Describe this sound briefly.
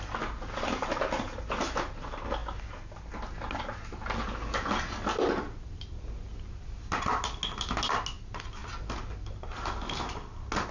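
Sticks of blackboard chalk clicking and clinking against one another and on a wooden-framed chalkboard as they are stacked and handled, in irregular light taps with short stretches of scraping.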